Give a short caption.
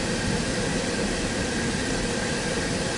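Steady engine drone from a train standing at a platform, a constant hum with no wheel rhythm.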